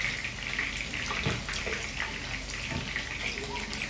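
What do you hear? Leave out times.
Chunks of meat and red onion sizzling and crackling in hot oil in a non-stick frying pan, with a few knocks of a wooden spatula against the pan.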